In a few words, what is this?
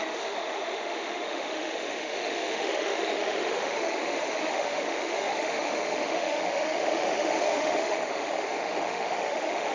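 asphalt paver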